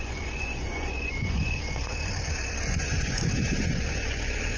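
Low outdoor rumble with irregular gusts of wind on the microphone, stronger in the second half. A faint high pulsing tone, about two pulses a second, fades out about two seconds in.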